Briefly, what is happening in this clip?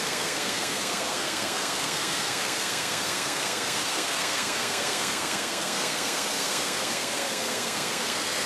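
Fast-flowing stream water rushing over and around boulders in a narrow rock gorge, a steady, unbroken rush.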